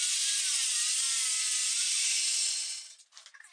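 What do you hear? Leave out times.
Corded circular saw running and cutting through a plywood sheet, its motor pitch wavering under load.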